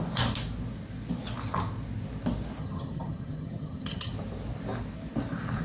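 A black plastic ladle stirring thick sauce in a metal pot, giving a few faint taps and scrapes against the pot, over a low steady hum.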